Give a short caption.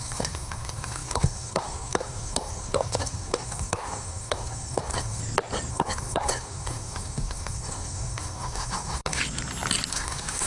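A blade chopping.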